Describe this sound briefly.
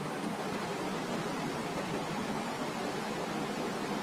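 Waterfall: a steady, unbroken rush of falling water, even in level throughout, with little deep rumble.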